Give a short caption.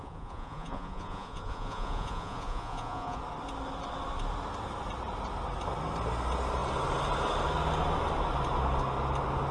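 Car driving noise heard from inside the cabin.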